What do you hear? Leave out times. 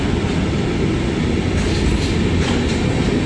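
Intermodal freight train of pocket wagons carrying semi-trailers rolling past at speed.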